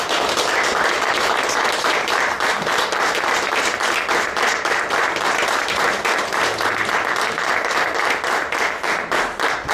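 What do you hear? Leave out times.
Theatre audience applauding.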